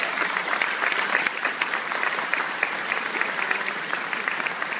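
An audience applauding: dense, steady clapping from many hands, easing slightly toward the end.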